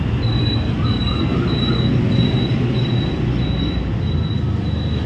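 A high, even chirp repeating about two or three times a second over a steady low rumble.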